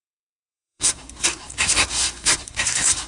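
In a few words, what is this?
pen writing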